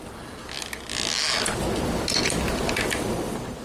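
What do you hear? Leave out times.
Metallic clinks and handling of an electric drill's toothed (keyed) chuck being tightened by hand on a twist bit.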